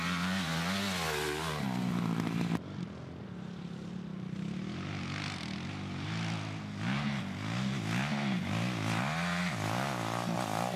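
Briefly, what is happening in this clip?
Motocross dirt bike engines revving hard and easing off over and over, their pitch rising and falling as the riders work the throttle over the jumps.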